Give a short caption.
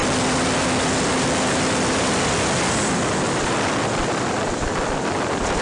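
Motor and propeller of a radio-controlled T-28 Trojan model airplane, heard from a camera mounted on the plane, under heavy wind rush.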